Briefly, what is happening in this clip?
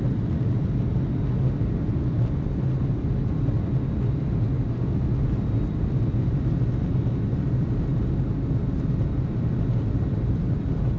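Cabin noise inside a Boeing 737-900 on the ground.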